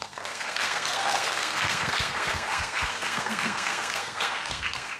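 Audience applauding, faint, fading out near the end.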